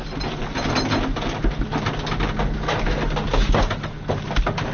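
Irregular clicks and light knocks as a dark board under a microwave is handled, over a steady low hum.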